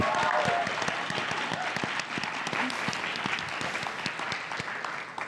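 Audience applauding, dense clapping that gradually fades away over about five seconds.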